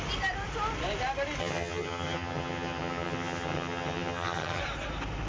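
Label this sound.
bus engine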